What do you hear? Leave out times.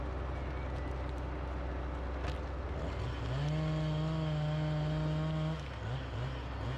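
Diesel engines of forestry machines, a converted Rottne H20 with winch among them, running under hydraulic load.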